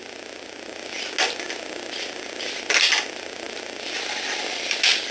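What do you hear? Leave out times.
Lego Technic walking robot's motor and gears running with a faint steady whir.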